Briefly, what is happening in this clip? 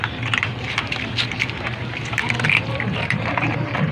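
Several cats crunching dry kibble from a shared bowl: many quick, irregular crisp clicks, over a low steady hum.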